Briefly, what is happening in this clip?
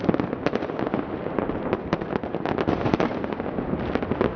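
Many fireworks and firecrackers going off across a city at once: a continuous, dense crackle of overlapping bangs with no pause.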